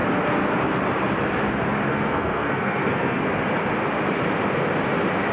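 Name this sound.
jet airliner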